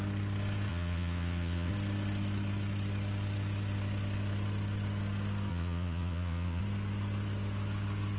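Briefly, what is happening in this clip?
Engine of a piece of earthmoving equipment running steadily at one constant speed, a deep even hum that never changes pitch.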